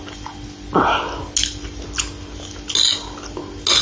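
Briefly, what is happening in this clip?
Close-up chewing and mouth sounds of a person eating rice and stew, with a few sharp clicks of a metal spoon against the plate. A faint steady hum underneath.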